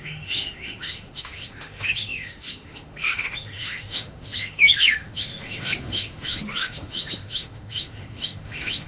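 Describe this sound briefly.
Red-whiskered bulbul nestlings begging to be fed by a parent at the nest.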